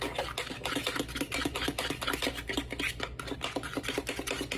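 A fork beating cornbread batter in a small metal saucepan, clicking against the pan in rapid, steady strokes, several a second, to work out the lumps.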